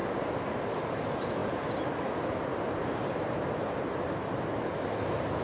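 Steady rushing noise of a flowing stream, with two faint, short, high bird chirps about one and a half seconds in.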